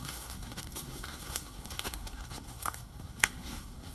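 Footsteps through woodland undergrowth: irregular crackles and snaps of dry twigs and leaf litter underfoot, with one sharper snap about three and a half seconds in.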